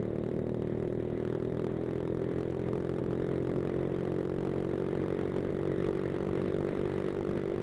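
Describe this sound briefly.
Junak motorcycle engine heard from on board while riding.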